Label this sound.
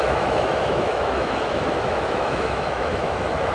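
turboprop engine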